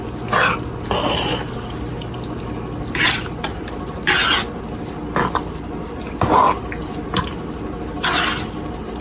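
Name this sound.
simmering porridge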